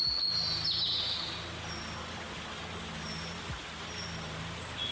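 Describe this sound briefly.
Wild songbirds singing.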